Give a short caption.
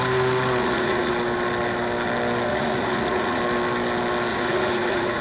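Motor and propeller of a radio-controlled model airplane, heard close up from a camera in its nose: a loud, steady drone of constant pitch.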